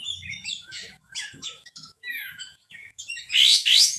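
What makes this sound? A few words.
bulbul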